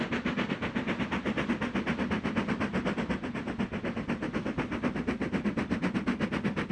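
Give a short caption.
Steam locomotive working hard up a 1 in 49 gradient at the head of a train, its exhaust beats coming rapidly and evenly, with no let-up.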